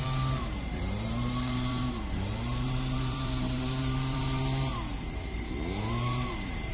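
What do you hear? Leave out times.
Esky Lama V4 coaxial RC helicopter's electric motors and rotors whining steadily.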